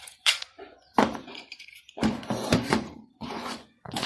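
Clicks and short rattles of hard plastic as a mechanical dial timer and its small parts are handled and set down on a table, with a denser clatter about two seconds in.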